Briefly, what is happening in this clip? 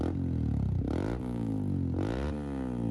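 Honda CRF150L's single-cylinder four-stroke engine running through a Norifumi NF series aftermarket exhaust.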